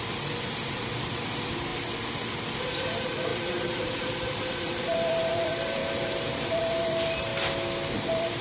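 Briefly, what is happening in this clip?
Alstom Metropolis metro train at the platform with a steady running hum.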